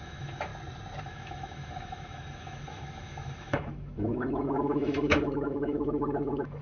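Kitchen tap running into a stainless-steel sink while hands are washed. About four seconds in, a person gargles water for a couple of seconds.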